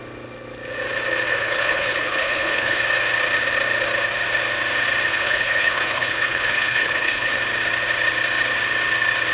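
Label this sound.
bench grinder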